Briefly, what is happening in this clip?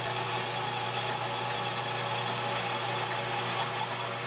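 Metal lathe running with a twist drill in the tailstock chuck boring into a spinning wooden handle: a steady motor hum under the rasp of the bit cutting wood, in three long spells broken by pauses.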